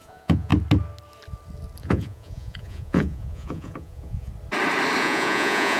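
Wooden boards knocking and thudding a few times, loudest about half a second in, as a wooden gable panel is handled and ridge boards are fitted. About four and a half seconds in, a handheld butane blowtorch comes on with a sudden, steady hiss as it scorches the wood.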